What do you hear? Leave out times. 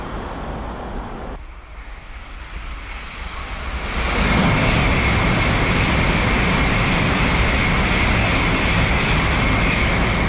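Tokaido Shinkansen trains passing through the station at high speed: a loud rushing noise of air and wheels on rail.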